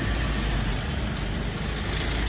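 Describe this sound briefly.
SUV engines running as vehicles move slowly past close by, with people's voices in the background.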